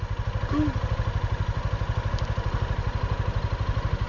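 Motorcycle engine idling steadily, with an even, rapid low putter.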